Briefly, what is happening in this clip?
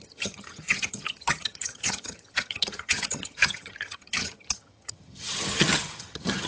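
Hands squishing, stretching and pressing slime, a dense sticky crackling and popping with wet squelches. It drops out briefly a few times as one batch of slime gives way to the next.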